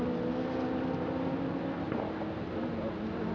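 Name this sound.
car engine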